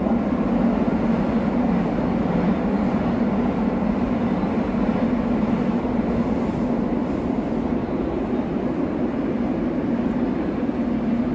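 Steady, loud rumble of a vehicle in motion, heard from on board.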